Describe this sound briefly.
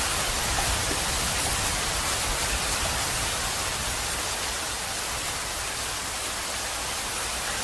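Steady heavy rain falling.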